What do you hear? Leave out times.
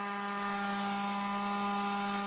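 Porter Cable 380 quarter-sheet palm orbital finish sander, with a 2-amp motor at 13,500 orbits per minute, running steadily while sanding a weathered wooden deck rail: an even, pitched motor hum.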